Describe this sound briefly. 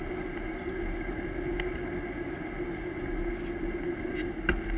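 Steady road noise of a bicycle rolling on pavement.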